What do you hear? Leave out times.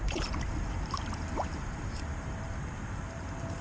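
Small splashes and sloshing of pond water as a bass is released by hand at the bank.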